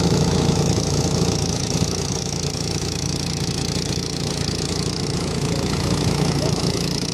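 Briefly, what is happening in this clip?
The 10–12 hp engine of an International Harvester Cub Cadet garden tractor running steadily at idle, with no revving or change in pitch.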